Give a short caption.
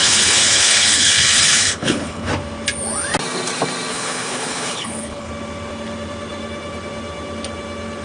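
CNC lathe cutting a brass workpiece with a live rotary tool: a loud, steady cutting noise with a high hiss and steady whines.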